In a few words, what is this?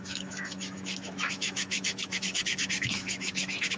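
paintbrush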